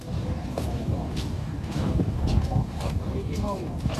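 Several people talking in the background over a steady low rumble of wind on the microphone.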